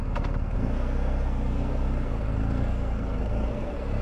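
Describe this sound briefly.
BMW R1250 GS boxer-twin engine idling steadily in neutral with the bike at a standstill.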